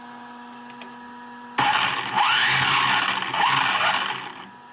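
Electric motor and 3D-printed plastic gears of a radio-controlled model car whirring loudly, starting sharply about two seconds in and rising and falling in pitch twice before dying away, over a faint steady hum.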